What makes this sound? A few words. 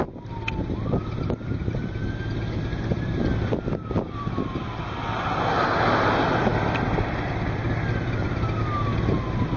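siren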